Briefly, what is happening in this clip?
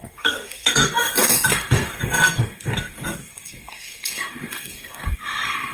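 A child eating: a metal spoon and chopsticks clinking and scraping against a ceramic bowl, with chewing in between.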